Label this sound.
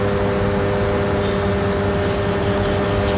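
electrical hum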